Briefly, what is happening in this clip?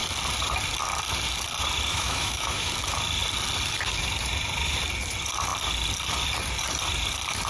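Battery-powered cat toy running, its motor making a faint steady whir as it swings a feather attachment around, with scattered light ticks and rustles from the feathers and a cat's paws.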